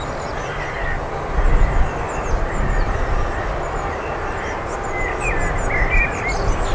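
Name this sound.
birds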